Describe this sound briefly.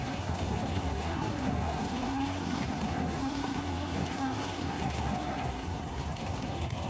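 Drag-racing car engines idling with a loud, heavy rumble.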